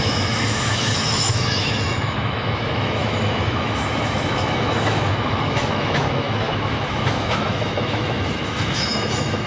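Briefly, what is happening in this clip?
Container wagons of a long freight train rolling past: steady wheel-on-rail running noise.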